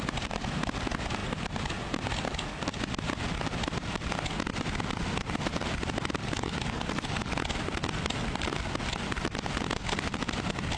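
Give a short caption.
Fireworks finale: a rapid, unbroken barrage of aerial shell bursts, loud and blending into a continuous deep rumble of cracks and booms.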